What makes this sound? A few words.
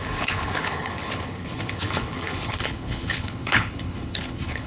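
card handling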